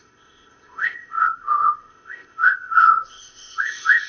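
White-bellied caique whistling a tune: a run of short whistled notes starting about a second in, each swooping up then holding, with a few notes held longer.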